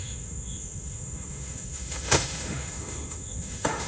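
Steady high-pitched insect chorus. A single sharp click or snap about two seconds in, and a fainter one near the end.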